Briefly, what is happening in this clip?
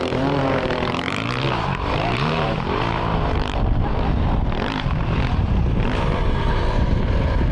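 Enduro dirt bike engines revving hard in sand, pitch rising and falling over and over as the throttle is worked, with more than one bike heard at once.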